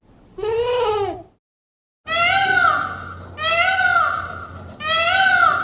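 A goat bleats once, about half a second in. Then a peacock calls three times, each call a rising-then-falling wail about a second long, at intervals of about a second and a half.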